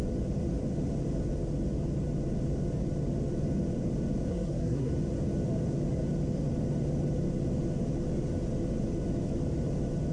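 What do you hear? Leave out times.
Inside the cabin of a Boeing 737-700 while it taxis, its CFM56-7B turbofan engines are running at idle. The sound is a steady low rumble with faint, steady whining tones above it.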